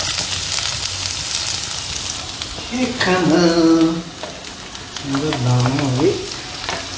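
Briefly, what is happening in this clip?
Sliced red onions sizzling as they fry in oil in a non-stick frying pan, stirred with a spatula.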